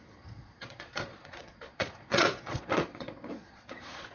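Metal top cover of a cassette deck being put back on by hand: a series of irregular clicks and knocks, the loudest about two and a half seconds in.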